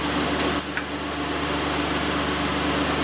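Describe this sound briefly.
Tractor-driven buzz saw, a large circular blade run off a Kubota B7100, running steadily and cutting through sawmill slabs several times.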